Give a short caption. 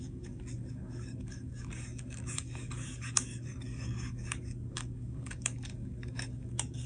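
Sheet of paper being handled and folded by hand: faint scattered crinkles, rustles and sharp little creasing clicks, over a steady low hum.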